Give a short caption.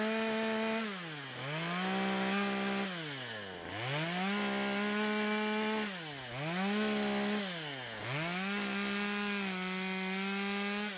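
Stihl two-stroke chainsaw cutting into a spruce log.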